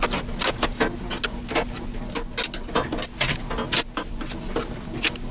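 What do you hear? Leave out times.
Irregular clicks, knocks and light clatter of plastic and sheet-metal parts being handled and pulled out of a desktop computer tower during disassembly, with a steady low hum underneath.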